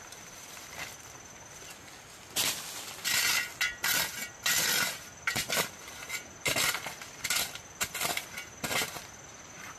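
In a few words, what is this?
wood chopping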